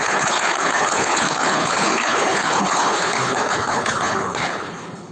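Spectators applauding with many hands clapping at once, the clapping dying away near the end.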